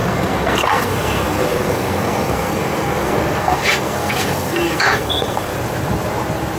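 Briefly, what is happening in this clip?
Knife slicing tomatoes on a wooden chopping board, with a few sharp taps of the blade and clinks of steel plates, over a steady background hiss.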